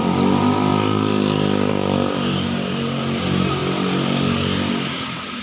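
A motorcycle engine running as it rides past close by, its note shifting slightly in pitch, then fading away over the last second or two.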